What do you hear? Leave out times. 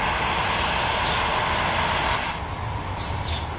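Distant airliner jet engines as a steady hiss over a low rumble.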